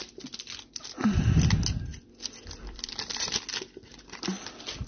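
A trading-card pack wrapper being torn open and crinkled by hand: irregular crackling and tearing, with a short low hum about a second in.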